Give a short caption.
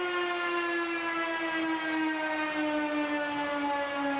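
Mechanical fire siren winding down: one long wail with many overtones, its pitch sinking slowly and steadily.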